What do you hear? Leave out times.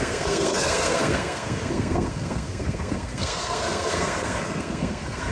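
Ocean waves breaking and washing up a sandy beach.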